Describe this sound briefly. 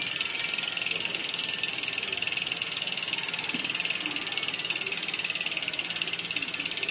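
Amoeba 868 mountain-bike rear hub freewheeling as the wheel coasts, its pawls clicking over the ratchet so fast they blur into a buzz.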